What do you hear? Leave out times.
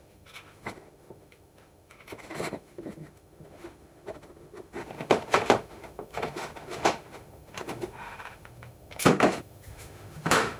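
Brass bulkhead fittings and nuts being handled and fitted to a frosted acrylic plate: faint, irregular clicks, taps and rustles.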